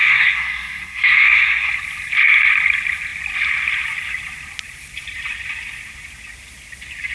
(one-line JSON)
{"title": "River Vltava and traffic, U Ledáren, Praha, Czechia - Underwater recording at the same spot and time", "date": "2022-05-14 15:04:00", "description": "In contrast to the above water recording it is possible to hear the passing canoeist's paddle strokes and the small waves created by the movement.", "latitude": "50.03", "longitude": "14.40", "altitude": "189", "timezone": "Europe/Prague"}